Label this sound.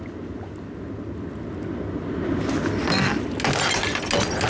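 rowboat clatter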